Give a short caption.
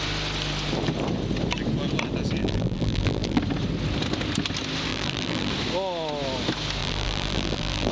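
Motorboat engine running steadily under way, with water rushing along the hull and wind on the microphone.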